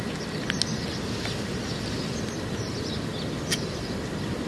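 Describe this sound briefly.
Steady outdoor background noise, heaviest in the low end, with a few faint clicks scattered through.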